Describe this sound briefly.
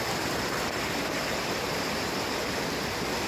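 Steady rushing of stream water.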